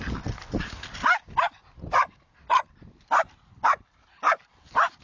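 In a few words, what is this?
dog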